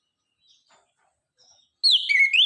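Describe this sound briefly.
Chestnut-capped thrush (anis kembang) singing in short bursts of quick whistled notes, many sliding down in pitch.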